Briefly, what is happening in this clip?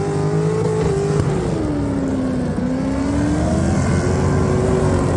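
A car engine held at a steady high rev during a burnout, with tyre noise underneath.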